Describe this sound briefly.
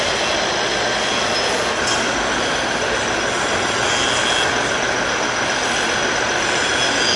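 RC model trucks and construction machines running in a busy exhibition hall: a steady mechanical hum and high whine over a dense hall din.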